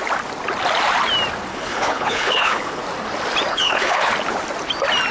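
Ocean waves washing in, swelling about half a second in and again about three and a half seconds in, with short high falling chirps over the surf.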